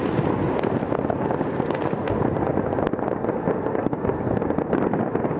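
Fireworks display in full barrage: aerial shells bursting and crackling without let-up, many overlapping bangs each second.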